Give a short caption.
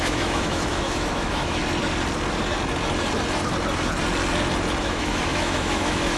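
450cc four-stroke dirt bike engine running while being ridden on an enduro trail, over a steady rumbling noise. The engine note holds fairly even.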